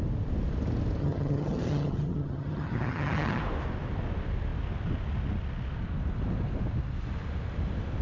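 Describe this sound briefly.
Wind buffeting the microphone of a camera on a moving vehicle, a dense steady rumble mixed with road noise.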